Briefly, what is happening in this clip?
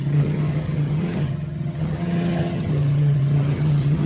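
Polaris RZR Turbo S side-by-side with an aftermarket Trinity Racing exhaust, its turbocharged twin-cylinder engine revving in repeated throttle bursts as it crawls up a rocky climb.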